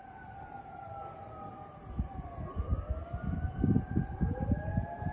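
Several fire engine sirens wailing at once, overlapping, their pitch falling and rising again; one winds down and back up about halfway through. Low rumbling runs beneath, loudest in the second half.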